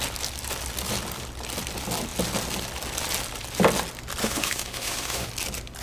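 Plastic packaging bags crinkling as small bagged parts are handled and packed back into a cardboard box, with one louder knock about three and a half seconds in.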